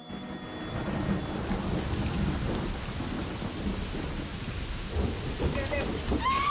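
Steady rain falling with low rumbling thunder, a thunderstorm in progress. A brief high-pitched call rises and falls about six and a half seconds in.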